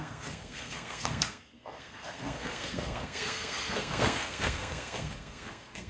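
Microphone handling noise: faint rustling and hiss with a few soft knocks and clicks.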